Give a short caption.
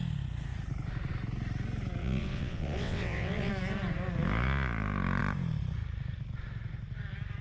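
Motocross bikes revving past on the track one after another, their engine notes rising and falling as they go by.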